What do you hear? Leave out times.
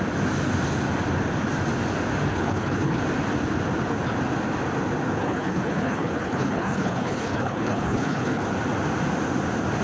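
R160A subway car running on the New York subway, heard from inside the car: a steady, loud noise of wheels on rail and motors.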